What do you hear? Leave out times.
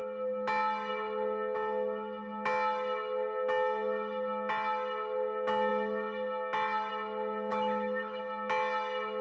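A 550 kg bronze church bell, cast in 1988 by Jan Felczyński's foundry in Przemyśl, swinging and ringing on its electric linear drive.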